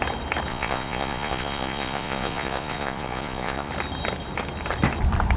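Crowd clapping: many scattered, irregular hand claps over outdoor street noise. About four and a half seconds in, a low rumble comes in beneath the claps.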